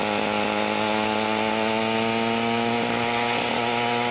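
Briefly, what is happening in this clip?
The 20 cc Hirobo two-stroke petrol engine of a radio-controlled Bell 47G helicopter running with the main rotor turning.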